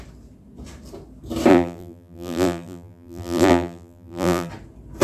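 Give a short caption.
Kitchen knife chopping a red onion on a plastic cutting board.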